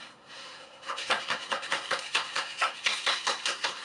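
Object-removal scraper tapping and scraping at the base of a 3D-printed plastic part on a 3D printer's build plate, in quick repeated strokes of about six a second that start about a second in. The print is firmly stuck to the plate and hard to work free.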